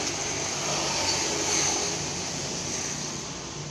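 Road traffic: a motor vehicle driving past, engine and tyre noise swelling over the first couple of seconds, then fading.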